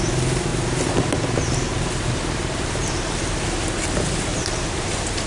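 Outdoor ambience: a low engine hum fades out in the first two seconds or so, faint high chirps repeat about every second and a half, and a few sharp clicks stand out.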